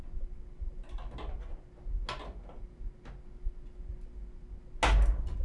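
A dual-slot graphics card being pushed into a motherboard's PCI Express slot: a few scattered plastic-and-metal clicks and knocks. Then one loud knock about five seconds in as the card seats.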